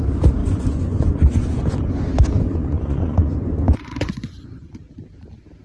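Cat purring close up, a steady low rumble broken by a few sharp clicks; the purring stops abruptly about three and a half seconds in, leaving only faint sound.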